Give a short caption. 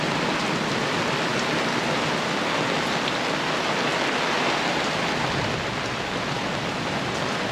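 Heavy thunderstorm rain bucketing down in a steady, even hiss, with no let-up.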